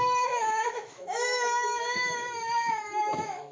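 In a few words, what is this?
child crying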